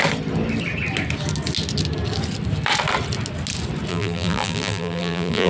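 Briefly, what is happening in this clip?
A few sharp knocks and taps as nylon fishing line is pulled and handled at its spool.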